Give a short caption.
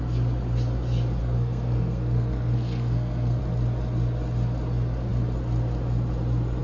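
Refrigerated display case running with a steady, loud low hum, with a few faint clicks on top.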